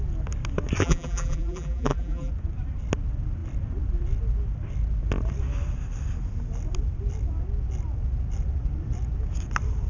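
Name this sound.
pager motor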